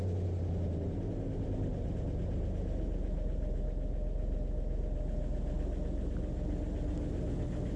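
Freshly rebuilt 4.0-litre GEMS V8 of a Land Rover Defender running just after its first start, with a new camshaft and lifters still to break in. The high starting idle settles lower about two seconds in, and the engine then runs steadily.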